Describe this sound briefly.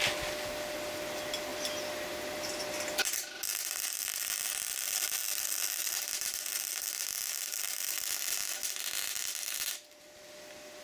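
MIG welder's arc crackling as a tack weld is laid on steel square tube.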